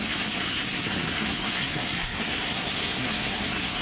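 Steady rushing noise of a commercial kitchen's lit gas range and ventilation, with a faint steady hum under it and a light knock about two seconds in.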